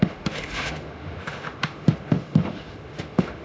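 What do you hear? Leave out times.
Irregular light clicks and knocks, about a dozen.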